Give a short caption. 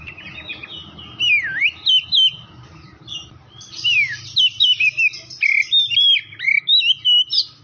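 Oriental magpie-robin singing: loud, varied whistled phrases of quick rising and falling notes, delivered in bursts with short pauses between them.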